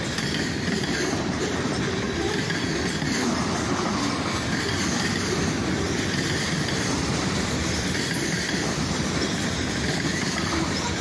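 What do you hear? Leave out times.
Freight cars of a long Norfolk Southern mixed freight (autoracks, tank cars, boxcars) rolling past close by at speed, a steady, loud wheel-on-rail noise that holds unchanged throughout.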